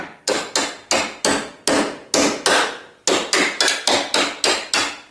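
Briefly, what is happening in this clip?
Ball-peen hammer striking a hand chisel driven along a car body's spot-welded sheet-metal seam, the spot welds already drilled out, to split the quarter panel away.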